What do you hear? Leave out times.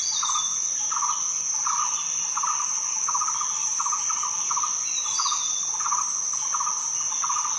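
Crickets and other insects chirping.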